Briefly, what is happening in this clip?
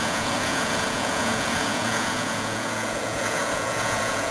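Claas Lexion 540 combine harvester running steadily under load while harvesting, its engine and threshing machinery making a continuous loud drone.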